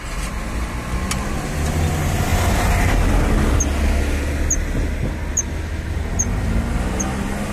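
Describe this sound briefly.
A JR West 287 series limited express electric train passing a level crossing, its wheels clattering on the rails. The traction motors whine in rising glides, and the crossing's warning bell sounds as a steady tone for part of the time.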